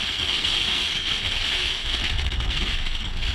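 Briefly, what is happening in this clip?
Wind rumbling over a microphone mounted on the outside of a moving 1956 Mercedes-Benz 300 SL, with the car's fuel-injected straight-six heard faintly underneath, its note rising a few times as it accelerates.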